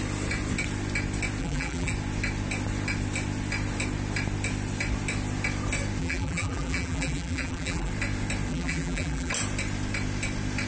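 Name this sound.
wristwatch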